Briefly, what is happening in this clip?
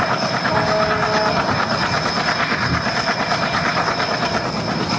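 Train running along the track, heard from on board: a steady rumble and rattle of wheels on rails with a constant thin high whine.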